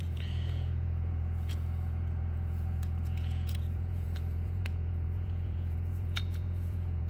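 A steady, loud, low machine hum that holds one unchanging pitch, with a few faint light clicks over it.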